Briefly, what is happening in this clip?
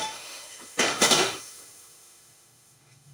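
Stainless steel pots and bowls clinking and knocking together as they are handled, in a few separate clatters.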